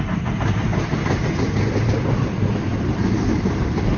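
British Rail Class 456 third-rail electric multiple unit running into the platform. Its wheels and running gear make a steady rumble with faint repeated clicks over the rail joints.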